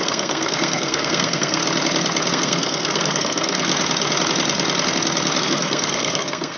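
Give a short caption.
Domestic sewing machine stitching through a blouse's neckline facing in two runs, each a steady fast rattle of the needle, with a pause between them holding a few sharp clicks and the handling of the fabric.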